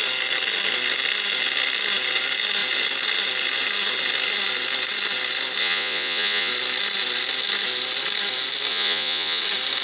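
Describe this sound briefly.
Kemppi FastMig X Black double pulse MIG welding arc running continuously on aluminium: a steady hissing buzz with a regular low pulsing under it.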